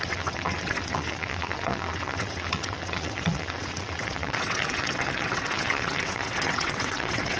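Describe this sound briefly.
Eggplant and hilsa fish curry simmering in a pan: a steady dense bubbling with fine sizzling pops.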